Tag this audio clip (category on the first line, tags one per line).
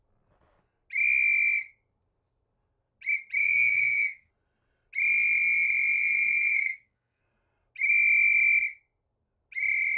Sound effects > Objects / House appliances
toy
football
american-football
pea
Blue-Snowball
plastic
Blue-brand
blow
soccer
association-football
whistle
sports
parade
police